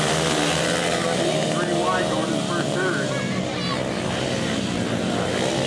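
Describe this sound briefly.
Several dirt bike engines racing, their pitch rising and falling as the riders rev and shift.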